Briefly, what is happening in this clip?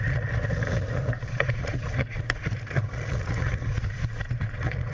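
Mountain bike rolling fast down a dirt trail, heard from a camera mounted on the bike: a steady low rumble of wind and the knobby tyre running over dirt and dry leaves, with scattered sharp rattles and knocks from bumps.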